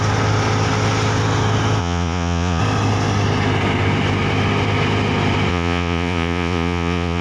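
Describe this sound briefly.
Stationary wheat thresher running at a steady speed while sheaves are fed into it to separate grain from straw: a constant low hum under an even hiss.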